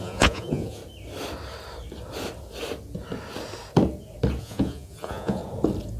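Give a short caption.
Eating by hand: chewing and mouth sounds of pork and rice, with fingers working the rice on a steel plate. Scattered short clicks run through it.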